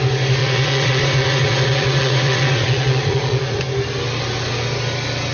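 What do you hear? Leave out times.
Fadal VMC2016L CNC vertical machining center running its spindle at speed: a steady hum with a few steady tones over a hiss.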